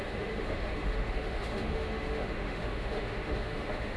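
Gornergrat Railway electric rack (cog) train running steadily along its rack track, heard from inside the driver's cab as a continuous low rumble.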